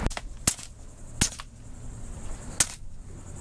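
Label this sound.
air rifle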